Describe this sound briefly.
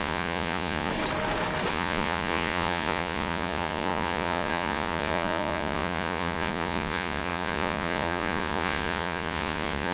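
Passenger train running at speed, heard from the open door of its coach: a steady rumble and clatter of wheels on rail.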